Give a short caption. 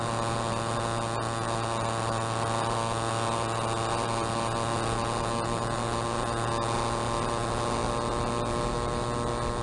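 Electric motor and propeller of an RC plane, heard from a camera on board, running at steady throttle: a steady hum with a stack of whining overtones over a hiss of passing air.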